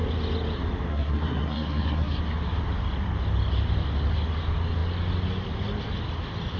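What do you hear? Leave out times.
Steady drone of motor-vehicle engines.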